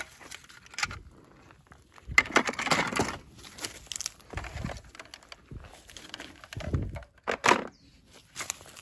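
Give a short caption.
Dry grass crackling and plastic toy guns knocking as they are handled, picked up and laid down, in irregular rustles and clicks.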